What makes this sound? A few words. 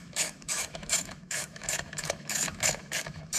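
ratchet wrench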